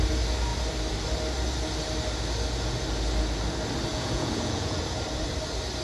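City street ambience: a steady hiss of background noise with a low rumble that drops away a little past halfway through.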